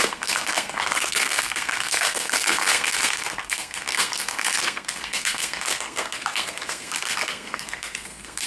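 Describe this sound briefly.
A clear plastic bag crinkling as hands open it, with foil sachets rustling inside, in a dense, irregular run of crackles that swells and fades as the contents are handled.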